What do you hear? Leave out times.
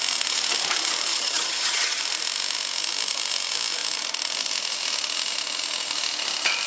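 Steel tube cutting machine running: a steady, high mechanical whir and hiss with a few sharp clicks.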